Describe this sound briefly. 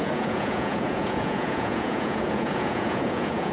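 Rotary die cutting machine with a chain feeder running steadily, a continuous mechanical noise with a faint steady tone.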